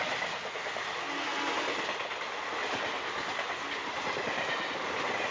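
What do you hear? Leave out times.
Alco WDM-3A diesel locomotive and its express coaches passing at speed, about 110 km/h, with the rapid clickety-clack of wheels over the rail joints.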